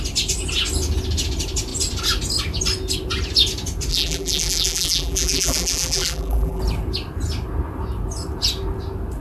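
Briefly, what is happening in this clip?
A flock of Eurasian tree sparrows chirping continually in quick, overlapping calls.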